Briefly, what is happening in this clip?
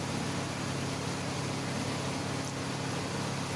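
A steady mechanical hum under a loud, even hiss, like a motor running without change.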